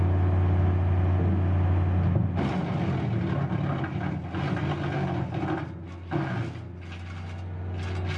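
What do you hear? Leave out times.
Caterpillar 226 skid-steer loader's diesel engine running, its pitch and load shifting a couple of times, driving a Farmer Helper wood chipper attachment.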